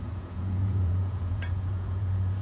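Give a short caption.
Scattered metallic clicks and clinks of tools and engine hardware being handled.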